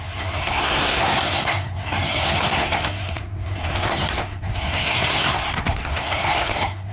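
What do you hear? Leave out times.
Cheap battery-powered toy RC car's small electric motor and plastic gears whirring.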